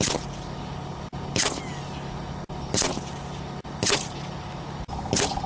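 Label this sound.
air rifle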